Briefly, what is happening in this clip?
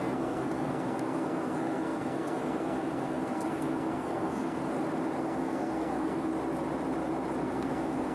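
Steady cabin drone of a Boeing 757-300 airliner in cruise, the engines and rushing airflow blending into an even, unchanging roar with a low hum.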